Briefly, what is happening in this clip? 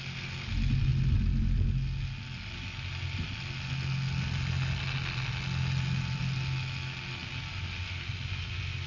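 Small electric motors of a homemade RC model tractor running while it drives with its rotavator attached, a steady whir with gear noise.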